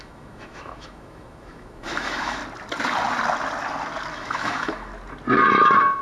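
Water poured from a bottle splashing over a soapy steel Volkswagen Beetle wheel to rinse it, starting about two seconds in. Near the end the steel wheel grates and rings twice, loudly, as it is tipped up on the wet tile floor.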